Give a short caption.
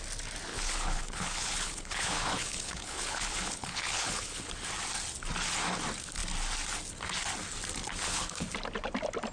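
Hands mixing and squishing seasoned chunks of raw meat in a plastic bowl, in two spells of wet squelching.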